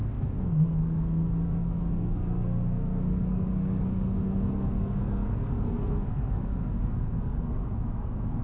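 Vehicle engine pulling hard, working up to highway speed, heard from inside the cabin over a steady road rumble. The engine note jumps up about half a second in and then holds steady.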